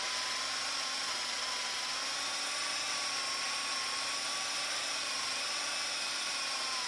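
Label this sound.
hole saw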